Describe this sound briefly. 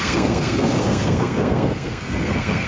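Strong gusty wind buffeting the microphone over the jet-engine roar of a Boeing 737 landing in a strong crosswind. The roar swells and eases with the gusts.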